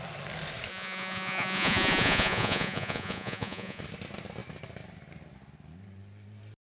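Rally car engine at full throttle, growing louder as it approaches and passing close about two seconds in with a string of sharp cracks, then fading away. The sound cuts off abruptly about six and a half seconds in.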